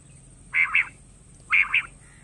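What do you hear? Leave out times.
Quail calling.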